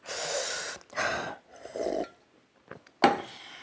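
A man breathing hard and sniffling from the burn of Carolina Reaper hot sauce, his nose running. There are three rough breaths in the first two seconds, then a sharper, louder one a little after three seconds in.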